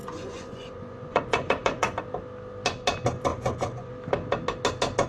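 Wire whisk clacking against the sides and bottom of a metal pan as it beats thick reduced milk. The clicks come fast, about five a second, in three runs of about a second each, the first starting about a second in.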